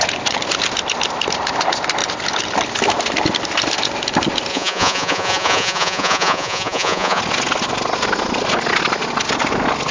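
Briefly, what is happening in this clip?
Caulking gun dispensing construction adhesive onto plywood.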